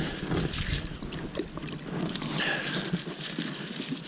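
A wooden stick being worked loose and pulled up out of shallow, icy pond water: scraping and rustling with light sloshing and a few sharp clicks.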